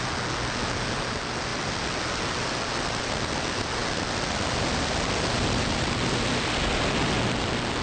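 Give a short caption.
Hexacopter's electric motors and propellers running in flight, heard close up from the drone itself.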